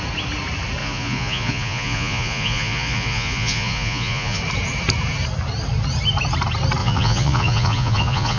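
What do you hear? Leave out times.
Many birds chirping over a steady low rumble.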